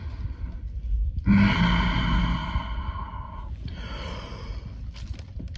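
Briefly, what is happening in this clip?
A man immersed in an ice bath breathing out in long, slow sighs.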